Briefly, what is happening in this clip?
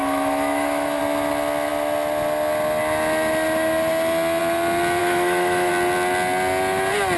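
2006 Honda CBR600RR's inline-four engine heard onboard at speed, its pitch rising, falling slowly and holding steady through corners.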